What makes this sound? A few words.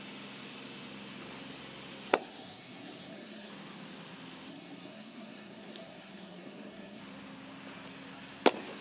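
baseball glove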